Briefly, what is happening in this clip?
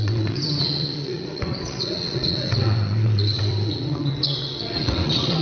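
Indoor basketball play in a large hall: a basketball bouncing on the wooden court, short high squeaks of sneakers on the floor again and again, and players' voices, all with the hall's echo.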